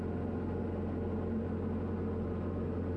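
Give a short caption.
Diamond DA40 light aircraft's piston engine and propeller droning steadily during the climb-out after takeoff.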